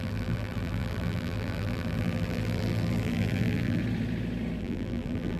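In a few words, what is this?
excavator engine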